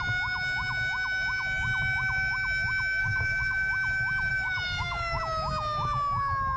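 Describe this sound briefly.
Emergency vehicle sirens on a fire response. One siren wails.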